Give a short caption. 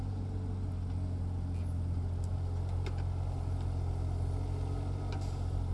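Compact excavator's diesel engine running at a steady speed while digging.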